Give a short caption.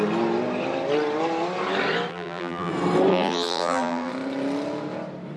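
Sports cars accelerating hard away from a start line one after another, each engine revving up with a rising pitch as it passes.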